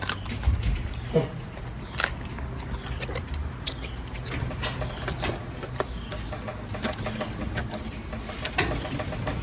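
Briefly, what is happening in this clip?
Scattered light clicks and knocks from a large dog's paws on a wire-mesh kennel gate as it stands up against it waiting for food.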